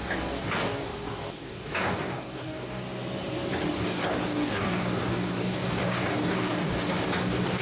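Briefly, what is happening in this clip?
Kobelco SK200 excavator's diesel engine running steadily while it digs, with sharp knocks and clanks from the bucket and boom striking and shaking out soil.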